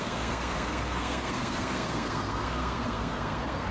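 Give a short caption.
City buses pulling away and passing close by among road traffic.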